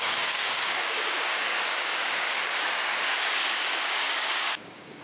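Heavy rain falling, a steady hiss, which cuts off abruptly near the end and leaves a much fainter hiss.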